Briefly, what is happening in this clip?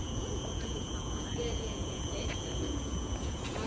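Steady high-pitched insect chorus of tropical forest, several constant pitches layered together, over a low rumble, with a few soft thumps early on.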